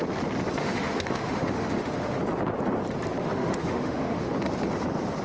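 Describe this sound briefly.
Steady wind noise buffeting a chest-mounted action camera's microphone, mixed with the tyre roar and rattle of a mountain bike descending a dirt forest trail.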